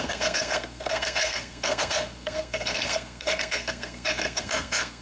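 A 46 mm ND1000 screw-in filter being twisted onto a threaded lens adapter: short, irregular strokes of threads rubbing and scraping.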